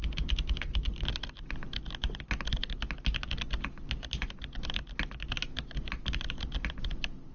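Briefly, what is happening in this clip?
Continuous fast typing on a Mode SixtyFive custom mechanical keyboard.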